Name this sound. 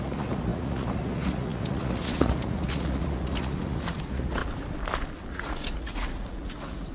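footsteps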